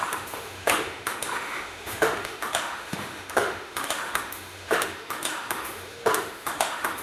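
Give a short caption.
Table-tennis ball fed by a ball machine and hit with repeated forehand strokes.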